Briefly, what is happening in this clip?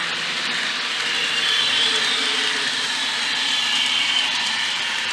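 N gauge Class 321 electric multiple unit model with a DCC sound decoder running past, its small speaker playing electric unit running sounds over the model's wheels and motor on the track.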